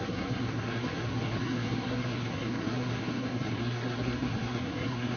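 A steady low machine-like hum with a hiss over it, even in level, that cuts out abruptly near the end.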